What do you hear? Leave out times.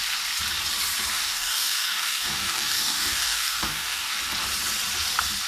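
Bone-in beef pieces sizzling as they fry in hot oil in a metal pot, being seared before the spices go in. A spatula stirs them, with occasional scrapes and knocks against the pot.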